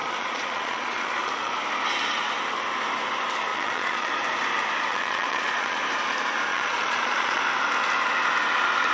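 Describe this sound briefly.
HO scale model train running on the layout's track: steady rolling noise of the cars and locomotives, growing gradually louder as the lead locomotives come closer.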